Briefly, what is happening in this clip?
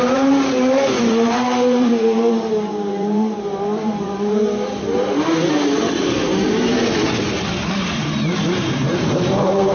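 Motorcycle engines revving hard, the pitch rising and falling again and again with the throttle.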